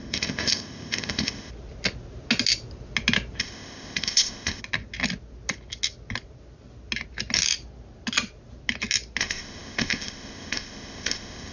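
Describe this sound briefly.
Small clicks and taps of steel tweezers and lock pins against a metal pin tray and the lock cylinder, as the pin stacks are picked out one by one and laid in the tray. They come at irregular spacing.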